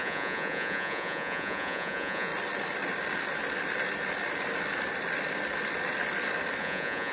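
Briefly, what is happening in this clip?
Stand mixer motor running steadily with a faint high whine, its dough hook turning flour into water, yeast and oil.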